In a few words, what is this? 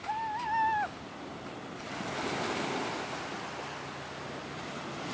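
ocean surf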